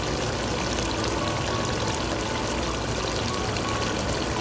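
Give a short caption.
Beef bhuna sizzling and crackling in its own risen oil in the pot: a dense hiss full of tiny pops, starting and stopping abruptly.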